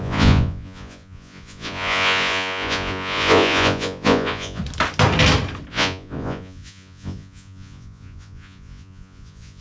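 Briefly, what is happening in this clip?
Steel roller drive chain from a tiller gearbox rattling and clinking as it is handled on a metal toolbox top, in irregular bursts, with a metal toolbox drawer sliding shut.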